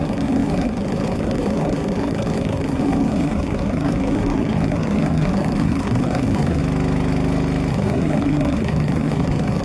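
Small boat's outboard motor running steadily at cruising speed, a continuous even engine drone with no change in pitch.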